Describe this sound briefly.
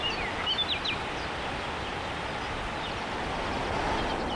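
Small birds chirping in quick, high, short notes over a steady background hiss.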